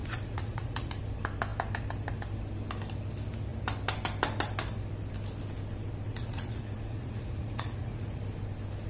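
A steel fork clinking against a steel plate while a crisp fried samosa is pressed and broken open by hand. The result is a string of sharp clicks and crackles, thickest around four to five seconds in, over a steady low hum.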